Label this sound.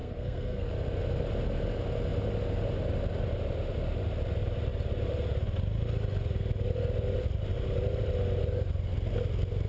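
motorcycle engine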